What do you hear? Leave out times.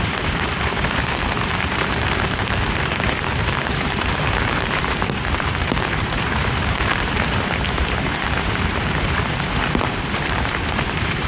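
Rain falling on an umbrella overhead: a steady hiss scattered with the ticks of single drops.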